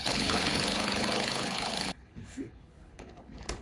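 Electric drill with a long auger bit boring into a thick new timber deck plank, a steady motor run under load for about two seconds that stops abruptly.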